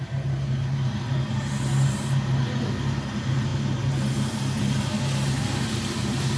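Steady low mechanical hum with a faint hiss over it.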